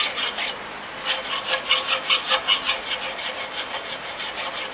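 Hand file rasping across a steel rod clamped in a vise in quick repeated strokes, about three a second, cleaning excess brass and scale off a brazed joint.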